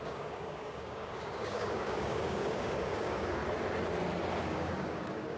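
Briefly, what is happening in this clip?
A vehicle passing on the road.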